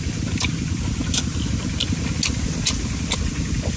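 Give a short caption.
A man eating soup from a spoon: wet mouth clicks and chewing.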